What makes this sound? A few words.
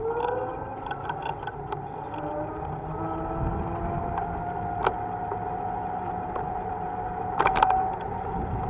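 electric motor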